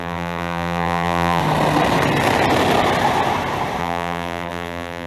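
Diesel locomotive running through the station, its low engine drone and wheel rumble swelling to a peak about halfway through and then fading as it passes.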